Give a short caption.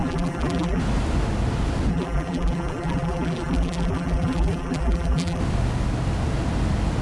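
Steady wind buffeting the microphone on the open deck of a moving ferry.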